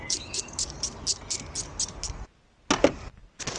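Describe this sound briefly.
Rapid, even clicking of a ratcheting screwdriver loosening a hose clamp on a car's throttle body. It comes in several runs with short pauses.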